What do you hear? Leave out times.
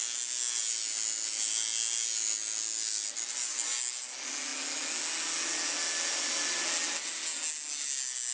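Electric rotary tool with an 80-grit sanding wheel, run at low speed, sanding old gasket residue off the intake port flange of a Suzuki GS450's cylinder head. It makes a steady abrasive hiss.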